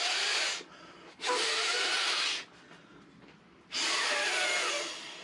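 An inflatable camping pillow being blown up by mouth: three long breaths forced through its valve, the last one longer and trailing off. The owner thinks the valve is faulty.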